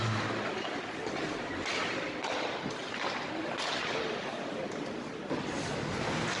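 Several sharp cracks of hockey sticks and the puck striking the ice and boards, ringing in the arena, over the rink's steady background noise. The first crack is the loudest.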